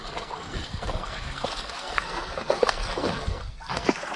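Creek water splashing and trickling in irregular bursts as a hooked smallmouth bass is reeled in and thrashes near the surface, easing off near the end.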